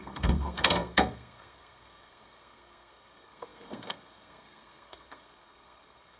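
Interior door knob turned and its latch clicking and rattling as the door is opened: a quick cluster of sharp clicks lasting about a second. A softer shuffling sound follows about three and a half seconds in, then two faint ticks.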